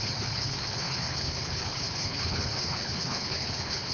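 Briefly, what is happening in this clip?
Steady high-pitched shrilling of cicadas in the pines, an unbroken rapidly pulsing buzz.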